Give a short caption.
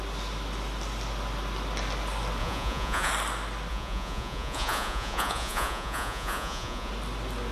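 A table tennis ball clicking off bats and table in short rallies, in several groups of quick sharp hits, over a steady low hum.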